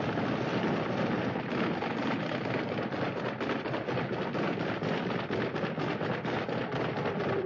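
Massed Zulu warriors beating spears against their cowhide shields: a loud, continuous clatter of rapid strikes.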